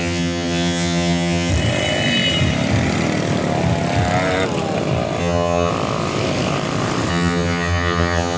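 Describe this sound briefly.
Many small motorcycles riding together in a procession, their engines running in a steady combined drone, with wind buffeting the microphone.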